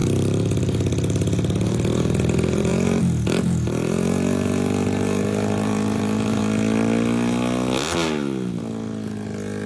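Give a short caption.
Tuned Yamaha Exciter 150 motorcycle with a 62zz big-bore single-cylinder four-stroke engine, ridden and revved hard.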